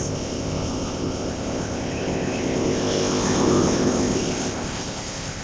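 Ocean surf, a wave swelling to its loudest about halfway through and then washing back.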